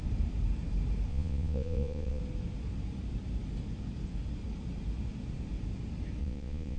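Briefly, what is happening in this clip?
Steady low rumble of an Airbus A320-family airliner's engines and airflow, heard inside the cabin on approach to landing.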